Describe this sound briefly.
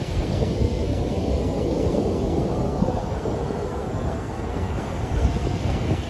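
Ocean surf: small waves breaking and washing up a sandy beach.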